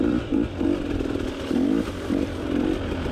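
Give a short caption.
A KTM 300 XC-W two-stroke dirt bike engine under way on a trail, its note rising and falling repeatedly with the throttle.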